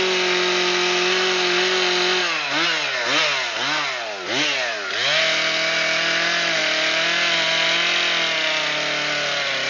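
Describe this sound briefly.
Stihl two-stroke chainsaw carving into a wooden stump.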